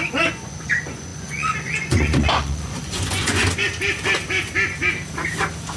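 Domestic fowl, ducks or geese, calling over and over: short repeated honking calls, at one point about four a second. A louder knock and rustle about two seconds in, with a faint steady low hum underneath.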